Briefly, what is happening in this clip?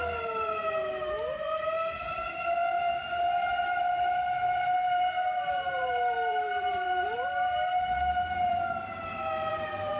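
Fire engine sirens.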